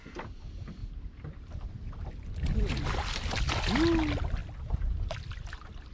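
Hooked fish thrashing and splashing at the water surface, loudest for a couple of seconds from about two and a half seconds in. Wind buffets the microphone throughout.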